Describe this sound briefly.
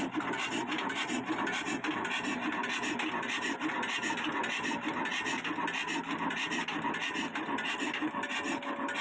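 Old 22 hp black diesel engine of the Ruston type running under load, driving a flour mill: a fast, rasping, rhythmic clatter.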